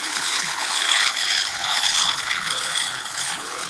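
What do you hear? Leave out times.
Toy train running laps on a plastic track: a steady whirring rattle of its small motor and gears, with many small clicks.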